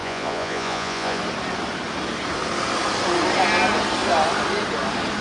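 Steady street traffic noise from passing vehicles, with people's voices calling out over it now and then.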